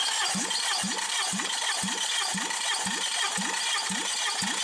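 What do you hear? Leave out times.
Toyota 2AZ-FE 2.4 L four-cylinder engine being turned over on its starter motor, without firing, for a compression test of cylinder one.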